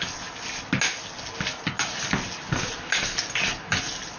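Mutton pieces being mixed by hand with a spice marinade in a metal bowl: a string of wet squelches and light knocks against the bowl, about two a second, with two louder knocks about a second in and about three seconds in.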